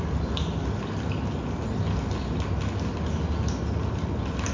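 Rain dripping into a basement: irregular drops tick and plink, a few with a short high ring, over a steady low rumble.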